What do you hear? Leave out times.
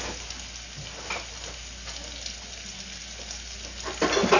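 Food frying in a pan on the stove, a steady sizzle throughout.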